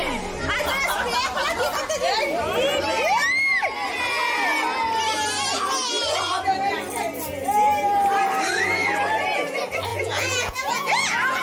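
A group of children shouting and cheering excitedly, many high voices overlapping, with adult voices mixed in.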